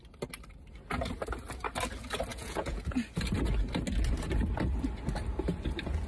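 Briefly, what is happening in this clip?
Knocks, clicks and low thumps inside a car as two people scramble out of the front seats.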